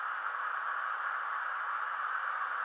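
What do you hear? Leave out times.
Steady, even hiss, strongest in the upper-middle range, with no distinct events or changes.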